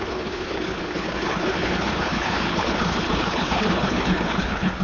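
Lowered Volkswagen T5 van driving slowly past close by: a steady engine note with tyre noise on coarse tarmac. It grows louder as the van comes nearest, about four seconds in, then eases slightly.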